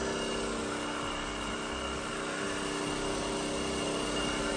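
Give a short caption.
Paragon PV32R marine transmission spinning on a test dyno, a steady mechanical whine and hum made of several held tones, its pump moving fluid through the test lines.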